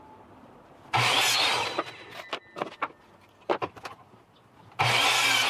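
Electric miter saw run twice, each time cutting through a pallet-wood board for about a second and then winding down. A few sharp knocks between the two cuts.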